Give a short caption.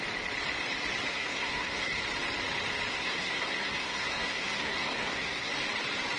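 Band sawmill running with a steady high whine over a mechanical hum.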